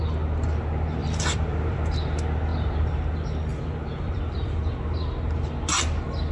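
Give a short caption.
Scattered small clicks and rustles of hand work on the worn underside of an antique upholstered settee frame.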